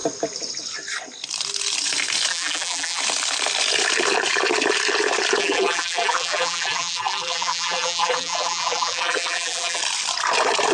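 Outdoor tap water running into a stainless-steel strainer of rice set in a steel bowl while the rice is rubbed and swished by hand for washing; the water comes on about a second in. Near the end the strainer is lifted and the water pours off the rice.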